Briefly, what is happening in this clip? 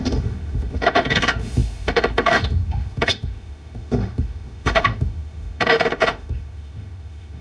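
A dog's teeth and mouth rubbing and scraping against window glass.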